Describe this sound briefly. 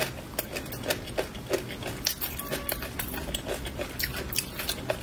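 Close-miked chewing and crunching of peanuts in a thick sauce: a dense run of crisp crackles with wet mouth sounds. An orange plastic spoon scoops from the plate between bites.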